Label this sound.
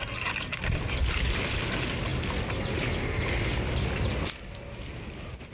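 plastic packet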